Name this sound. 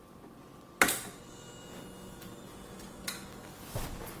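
refrigerator compressor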